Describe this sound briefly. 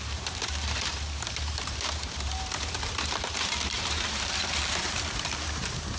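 Thin sheets of clear lake ice breaking and stacking against a rocky shore: continuous crackling and clinking of ice shards, with many sharp clicks, over a steady low rumble.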